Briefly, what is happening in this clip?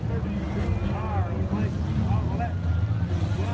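Several small four-cylinder and V6 demolition derby cars' engines running loud and steady, with rises in pitch as they rev. Crowd chatter is over them.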